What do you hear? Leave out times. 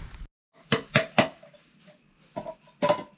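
Food containers and utensils being handled: a run of sharp clinks and knocks, each with a short ring.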